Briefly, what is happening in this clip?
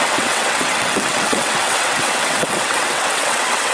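Shallow mountain stream babbling over rocks and small cascades.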